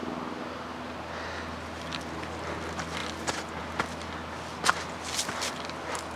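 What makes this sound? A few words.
footsteps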